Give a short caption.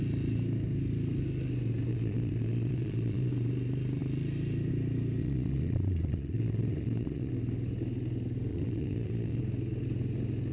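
2004 Honda Recon 250 ATV's single-cylinder four-stroke engine running steadily while riding a dirt trail.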